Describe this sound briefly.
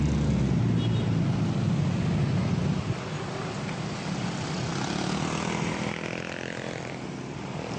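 Slow, dense street traffic: many motorcycle and car engines running close by.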